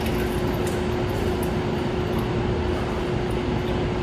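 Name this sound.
water trickling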